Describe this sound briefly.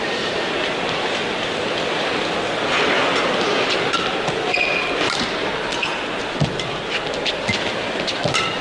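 Badminton rally: about a dozen sharp racket strikes on a feather shuttlecock at an irregular pace, with brief shoe squeaks on the court, over a steady arena crowd murmur.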